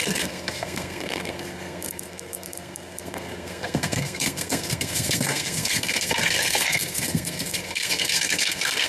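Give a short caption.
Schluter Ditra plastic uncoupling membrane being handled and pressed flat over a plywood subfloor: a quick, irregular run of scrapes, crinkles and sharp clicks, with a faint steady hum underneath.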